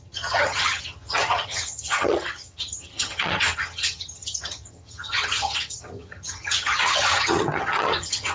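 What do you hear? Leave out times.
Bathwater splashing and sloshing in a large metal basin as a hand scoops and pours it over two baby monkeys.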